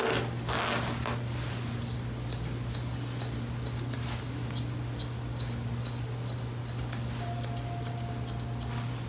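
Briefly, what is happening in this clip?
Grooming scissors snipping a poodle puppy's coat: faint, quick snips.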